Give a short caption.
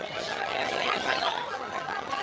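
Chatter of many people talking at once, overlapping voices echoing in a large hall.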